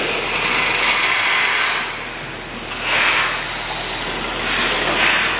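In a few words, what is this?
gas engine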